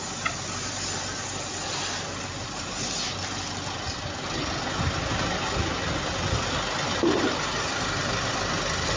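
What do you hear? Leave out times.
Garden hose spraying water over a motorcycle: a steady hiss of the spray with water spattering on the bodywork.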